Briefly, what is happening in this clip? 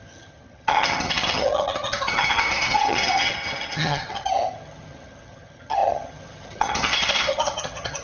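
A baby laughing hard in fits.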